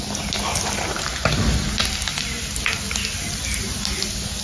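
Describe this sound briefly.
Hot oil in an iron kadai crackling faintly as chops fry, with irregular small pops and clicks over a soft hiss. A faint steady low hum runs underneath.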